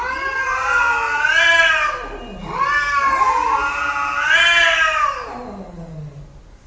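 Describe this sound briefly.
Domestic cats caterwauling in a face-off.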